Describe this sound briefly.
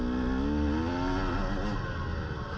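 Motocross dirt bike engine revving hard and backing off again and again, its pitch climbing through each gear and dropping at the corners.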